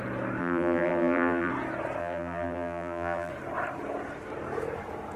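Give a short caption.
Hawker Sea Fury T.20's Bristol Centaurus 18-cylinder radial engine and propeller running as the aircraft flies overhead.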